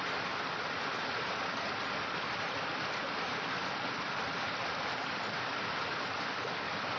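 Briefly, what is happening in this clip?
Small mountain stream cascading down a series of rock steps, the water rushing and splashing steadily.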